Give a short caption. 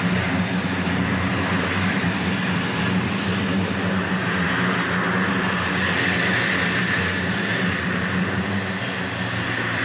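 The twin CFM56-7B turbofans of a Boeing 737-800 running at low taxi power. The steady jet hum and hiss carries on evenly as the airliner taxis.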